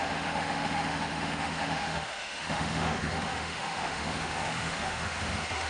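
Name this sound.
oscillating multi-tool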